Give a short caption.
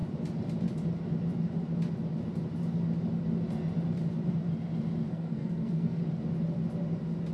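Interior sound of a Regio-Shuttle diesel railcar under way: a steady low engine drone mixed with wheel-on-rail running noise, with occasional faint clicks from the track.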